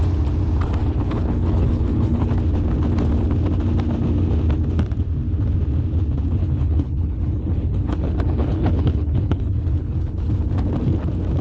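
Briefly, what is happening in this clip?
Boat engine running steadily under way, a constant low drone, with wind rushing across the microphone.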